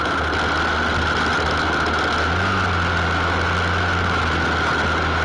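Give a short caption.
Gas lawn mower engine running steadily under load while mowing grass, loud and close to the microphone, with slight shifts in its note a few times.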